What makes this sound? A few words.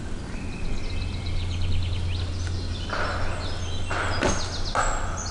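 bow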